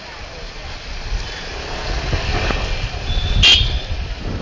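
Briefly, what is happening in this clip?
Motorcycle riding slowly through street traffic.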